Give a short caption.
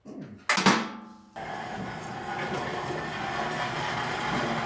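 Ratchet wrench tightening the bolts through wooden riser blocks into a metal machine stand, a burst of ratchet clicks on each of five or six quick strokes.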